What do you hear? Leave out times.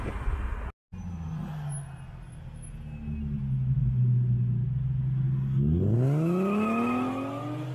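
An Infiniti G37x sedan's 3.7-litre V6 with ISR test pipes and a custom single-exit exhaust, accelerating on rolls. The engine note climbs in pitch and falls back again several times, with steadier running in between.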